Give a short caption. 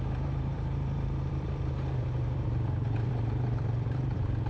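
The single-cylinder four-stroke engine of a 2001 Honda Recon 250 ATV running steadily as the quad rides along a rocky dirt trail, a constant deep drone with no let-up.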